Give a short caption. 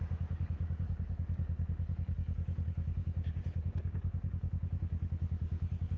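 Motorcycle engine running at low, steady revs, heard from the rider's seat.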